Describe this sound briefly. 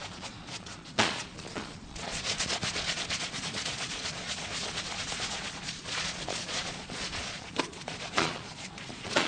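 A hand rubbing and massaging thick shaving lather into a full beard: fast, crackly, wet rubbing strokes.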